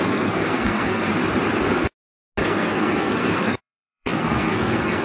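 Steady rumbling background noise with no distinct events, broken twice by abrupt drops to total silence lasting about half a second each.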